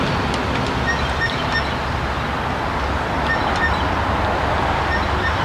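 Light clicks of one-handed bar clamps being handled and ratcheted onto a sawmill band wheel, over steady outdoor background noise with a low rumble. A few short high chirps come about a second in, again around three and a half seconds, and near five seconds.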